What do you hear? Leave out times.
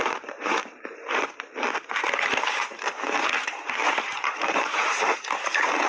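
Crunchy shaved ice dusted with milk powder being bitten and chewed close to the microphone: a rapid, continuous run of crisp crackling crunches.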